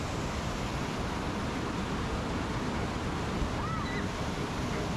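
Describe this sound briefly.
River water pouring over a low weir and churning in the whitewater below it, a steady rush.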